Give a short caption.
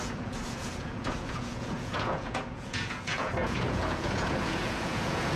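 A metal scrubber rasping over aluminium sheet pans, with scattered knocks and clanks of the pans and racks, over a steady drone of commercial dish-room machinery.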